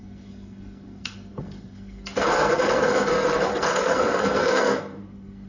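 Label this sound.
cutting machine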